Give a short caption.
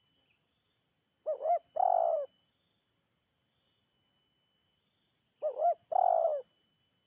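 Spotted dove cooing.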